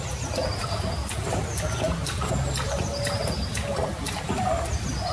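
Lioness lapping water from a pool: irregular small wet clicks and splashes. Small birds chirp in the background over a low steady hum.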